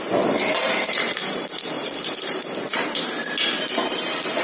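Whole spices (cumin seeds, cloves, black peppercorns, cinnamon and bay leaf) sizzling and crackling in hot oil in a pressure cooker as they are tempered, with a spoon clinking against the pot as they are stirred.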